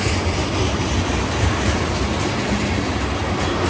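Freight train cars rolling past at speed, a steady rumble of steel wheels on rail, with wheel clicks over rail joints coming back near the end.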